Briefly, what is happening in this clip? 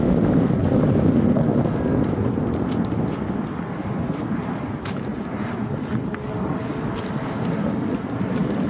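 Wind buffeting the microphone in a steady low rush, with scattered small cracks and scrapes from the twigs and branches of a bare tree as a man climbs through it.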